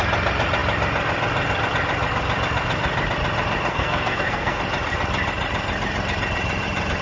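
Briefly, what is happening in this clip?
Diesel engine of a 1999 Sterling A9522 flatbed truck idling steadily, with a thin steady high whine over the low rumble.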